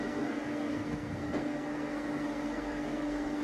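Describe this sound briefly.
Hydraulic elevator running as the car rises, heard from inside the car: a steady hum with one held tone from the hydraulic pump unit.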